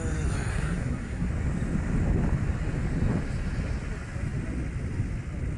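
Open safari jeep driving on a concrete road: steady engine and tyre rumble with wind buffeting the microphone.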